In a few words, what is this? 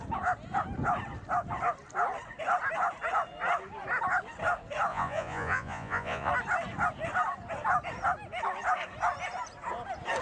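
dog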